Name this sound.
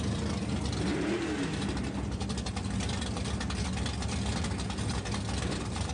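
car engine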